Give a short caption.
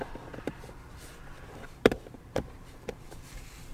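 Hard plastic clicks and knocks as the cupholder insert in a Renault Megane E-Tech's centre console is handled and moved.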